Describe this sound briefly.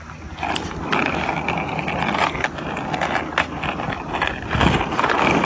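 Skateboard wheels rolling on an asphalt path.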